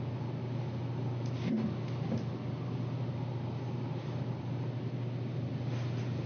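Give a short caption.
Electric pottery wheel motor humming steadily.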